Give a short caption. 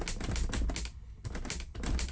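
LEGO Ideas Typewriter (set 21327) being typed on: its plastic brick keys and key mechanism clacking in quick runs of clicks with short pauses between.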